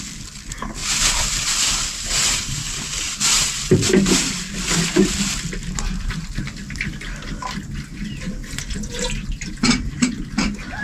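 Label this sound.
rooster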